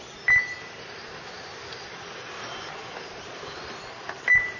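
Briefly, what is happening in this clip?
Three short high beeps from the lap-timing system as cars cross the line.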